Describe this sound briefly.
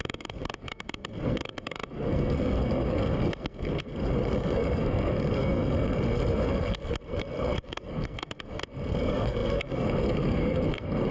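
Steady running noise of a vehicle on the move, engine and wind, picked up by an onboard camera, with many brief sharp dips and dropouts in the sound.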